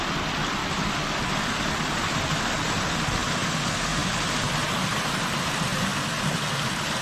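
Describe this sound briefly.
Steady rush of flowing stream water picked up by a GoPro, an even hiss with no pauses.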